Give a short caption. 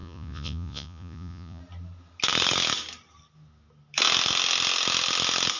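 Cordless impact wrench hammering a 19 mm nut tight on a Kawasaki Fury 125 engine, in three loud bursts.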